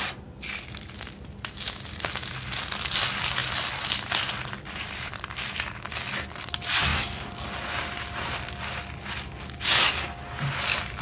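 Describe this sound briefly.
A dried sand-and-cement chunk being crushed and crumbled by hand: continuous gritty crunching and crackling as it breaks into powder, with four louder crunches spread through.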